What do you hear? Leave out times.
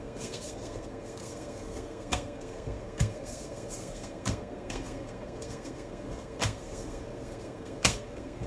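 A stack of baseball trading cards flipped through by hand, one card slid off the next.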